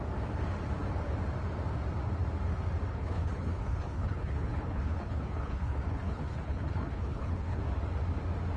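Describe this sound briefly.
Metro-Cammell electric multiple unit heard from inside the carriage: a steady low rumble of wheels on rail and running gear.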